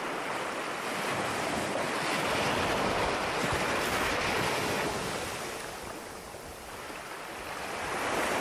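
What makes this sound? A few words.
rushing noise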